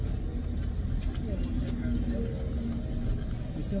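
Steady low rumble of a car idling, heard from inside the cabin, with a few faint clicks and a muffled voice in the background.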